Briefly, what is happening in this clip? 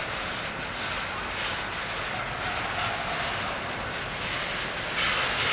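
Diesel-hauled freight train of loaded open wagons approaching, a steady engine drone with rumble from the wagons, growing slightly louder as it draws nearer.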